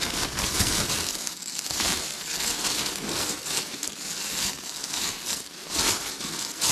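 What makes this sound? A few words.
plastic bag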